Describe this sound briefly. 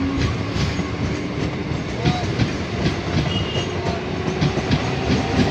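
Electric multiple-unit local train with Bombardier electrics accelerating away from a station. The whine of its traction motors rises in pitch, and the wheels clatter rhythmically over the rail joints, growing louder as the coaches run past.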